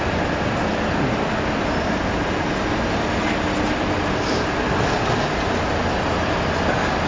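Steady road traffic noise from passing cars and heavy vehicles on a busy city street, a continuous rumble.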